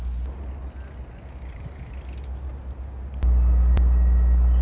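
Low, steady outdoor rumble, such as wind on the microphone or distant traffic. It jumps suddenly louder about two-thirds of the way through, with a faint hum added, and a single sharp click comes just after.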